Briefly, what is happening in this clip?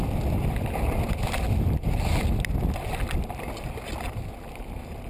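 Wind buffeting an action camera's microphone over the rumble of mountain-bike tyres on a gravel and dirt trail, with a few sharp rattles and knocks of the bike over bumps.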